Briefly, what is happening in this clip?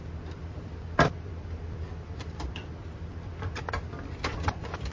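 Irregular metallic clicks and clinks of an HP dc5700 small-form-factor desktop's case and internal parts being fitted back together.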